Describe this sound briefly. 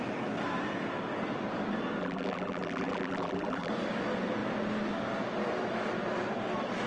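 NASCAR Cup Series stock cars' V8 engines running around the track as the field passes, a steady unbroken wash of engine noise.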